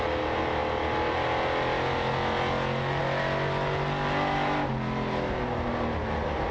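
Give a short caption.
Short-track race truck engine heard from inside the cab at racing speed, its pitch falling as it lifts off and rising again as it accelerates, lap after lap.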